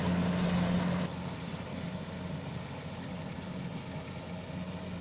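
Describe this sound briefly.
Kubota combine harvester's diesel engine running steadily under load while it cuts rice, with a steady hiss over the engine note.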